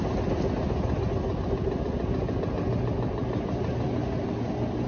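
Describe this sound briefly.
Electrolux Turbo Economia LTD06 top-load washing machine running mid-cycle.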